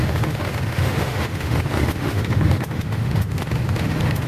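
Wind buffeting the microphone, a steady low rumble, with many small sharp taps scattered through it.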